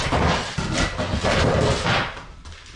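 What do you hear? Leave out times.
Demolition of glued-down flooring.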